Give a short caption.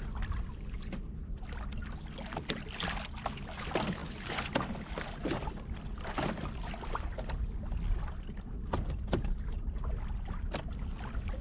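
Wind buffeting the microphone as a steady low rumble, with water slapping and splashing irregularly against a kayak hull.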